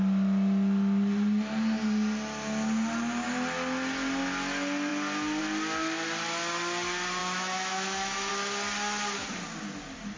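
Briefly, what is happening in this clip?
Twin-turbo Toyota 2JZ inline-six of a land-speed streamliner running under load on a hub dyno, its pitch climbing steadily through a gear.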